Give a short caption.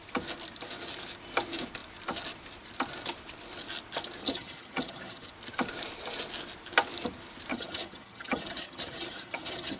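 Tapping a thread by hand on a mini lathe: the chuck is turned slowly by hand while a 6 mm tap with a spring-loaded chamfer tool cuts into a steel bar.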